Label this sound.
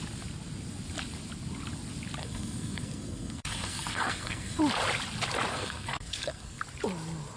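water splashing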